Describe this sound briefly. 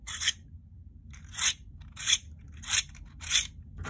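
Layered plastic star-shaped spring fidget toy being pushed and turned inside out, its thin plastic layers rasping against one another.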